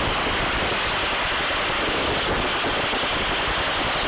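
Hovering helicopter: a loud, steady wash of rotor and engine noise with a rapid, dense chopping texture.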